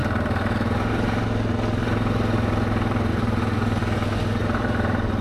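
ATV engine running at a steady pace while riding along a road: an even, constant engine drone with no revving.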